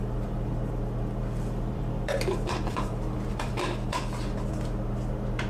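Kitchen utensils and cookware clinking: a handful of sharp clinks and knocks about two to four seconds in, and one more near the end, over a steady low hum.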